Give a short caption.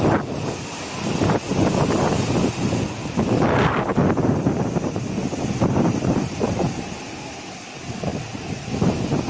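Strong cyclone wind buffeting the microphone over breaking surf, a rushing noise that swells and drops in uneven gusts.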